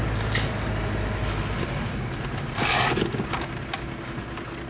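Car's engine and road noise heard from inside the cabin, a steady low hum that fades as the car slows down.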